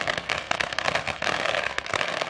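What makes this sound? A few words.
firework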